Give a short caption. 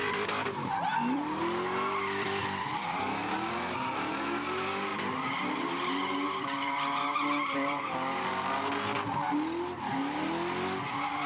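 Cars doing donuts and drifting.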